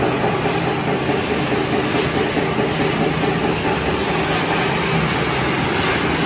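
Salad-stick and corn-snack production line machinery running: a steady mechanical hum and rush of motors and conveyors.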